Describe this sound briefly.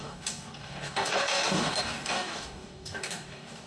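A socket wrench working a seized bolt on a mower's steel frame.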